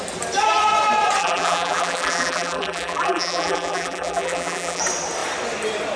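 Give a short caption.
Table tennis ball clicking back and forth between bats and table in a rally, echoing in a large hall.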